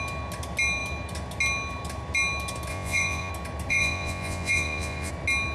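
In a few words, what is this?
crossing bell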